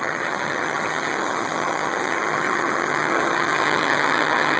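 Steady rushing noise, with a Seat Leon ST Cupra approaching faintly in the distance and slowly growing louder toward the end.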